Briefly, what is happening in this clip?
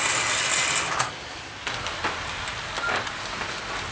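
00 gauge model trains running on the track: a steady whirring rattle of motors and wheels.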